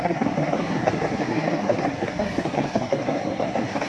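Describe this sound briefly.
Sumitomo hydraulic crawler excavator travelling on its steel tracks: the diesel engine runs steadily under a continuous rhythmic clanking of the track links.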